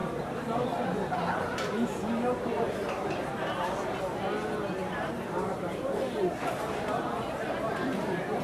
Restaurant Bella Paulista - Restaurant Atmosphere (crowded)
Inside a crowded restaurant in Sao Paulo (Brazil) around midnight. People talking, some noise of the machines in background.
Recorded in Bella Paulista, on 16th of March.
Recording by a MS Schoeps CCM41+CCM8 setup on a Cinela Suspension+windscreen.
Recorded on a Sound Devices 633
Sound Ref: MS BR-180316T07
- Consolação, São Paulo - SP, Brazil, 17 March 2018, 00:30